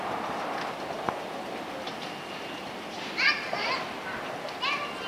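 Children's high voices calling out in two short bursts, about midway and near the end, over a steady hum of street ambience.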